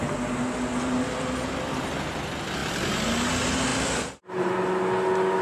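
A supercar engine running with a steady note over road noise, rising a little in pitch toward the middle. After a brief dropout about four seconds in, a Lamborghini Aventador's V12 engine drones with a steady note that climbs slowly as the car drives.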